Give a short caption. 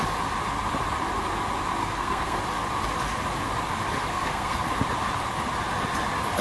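A heater running steadily, with a couple of faint knocks.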